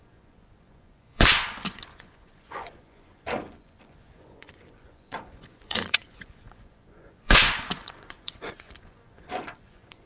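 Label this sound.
rifle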